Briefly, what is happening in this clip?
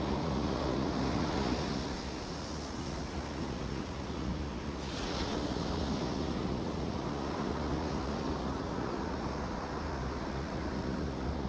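Ocean surf washing onto the beach, with wind buffeting the microphone.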